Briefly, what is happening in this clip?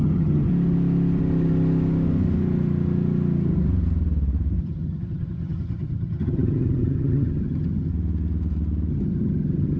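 Side-by-side UTV engine running under way on a dirt trail, heard from the cab.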